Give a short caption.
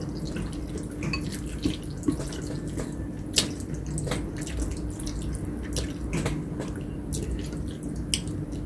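Close-up mouth sounds of spaghetti being slurped and chewed: short wet smacks and slurps scattered throughout, with occasional light clicks of chopsticks against a ceramic bowl, over a steady low hum.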